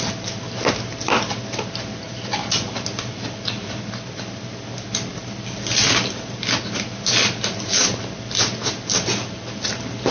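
A person eating close to the microphone: chewing and crunching lettuce and grilled chicken, with irregular mouth smacks and clicks.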